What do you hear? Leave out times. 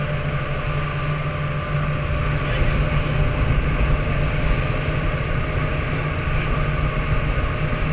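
Motorboat under way at speed: a steady engine drone with water rushing and spraying along the hull.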